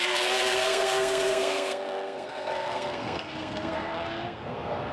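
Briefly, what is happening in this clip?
Racing sports sedan and GT car engines at full throttle, pitch climbing and dropping back again and again as they rev through the gears. The sound changes abruptly several times.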